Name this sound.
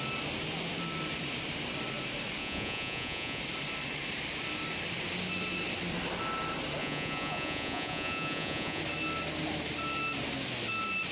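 reversing vehicle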